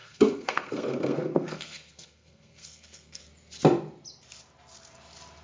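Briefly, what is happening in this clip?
Dry leaves and husk mulch rustling and scraping as a hand sweeps them off the soil surface of a potted fruit tree.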